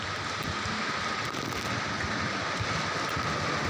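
Heavy rain falling in a steady hiss during a windy downpour, with irregular low buffeting from the wind.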